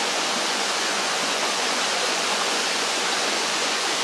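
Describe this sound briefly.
Steady rush of flowing stream water.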